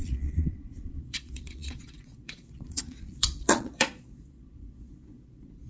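Handling noise from a plastic Transformers figure being worked on with a small screwdriver: a low rustle at first, then scattered light clicks and taps of hard plastic and metal, with a few sharper clicks past the middle.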